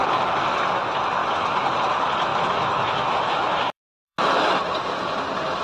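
OO gauge model train of sand hopper wagons rolling along the track with a steady rattling rumble. The sound cuts out for about half a second just after three and a half seconds in, then carries on.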